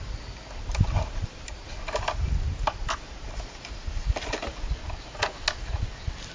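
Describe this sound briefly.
Irregular knocks, taps and scuffs of hand work around a concrete post being set upright and braced with bamboo poles.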